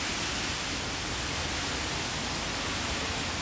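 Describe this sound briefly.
Steady, even hiss of background noise at a constant level, with no distinct events.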